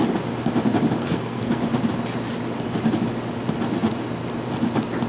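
Pen scratching faintly on paper as a row of short strokes is drawn, a quick run of small scratches.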